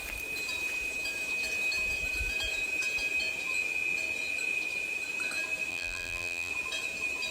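A steady high-pitched whine held throughout, over a faint outdoor background, with low rumbles on the microphone about one and a half seconds in.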